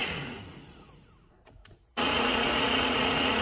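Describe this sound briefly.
Personal bullet-style blender blending blackberries into a smoothie in two runs.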